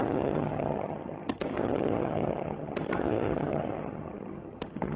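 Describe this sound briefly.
Consumer fireworks cake firing shot after shot.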